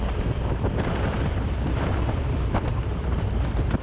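Wind buffeting the microphone: a loud, steady low rumble with no speech in it.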